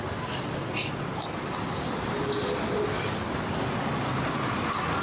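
Steady road traffic rumble from passing vehicles, swelling a little louder about halfway through, with a few light clicks near the start.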